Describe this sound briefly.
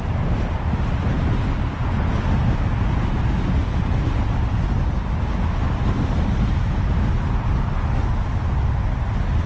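Road and street traffic noise heard from a camera mounted on the outside of a moving car: a steady, even low rumble with no distinct events.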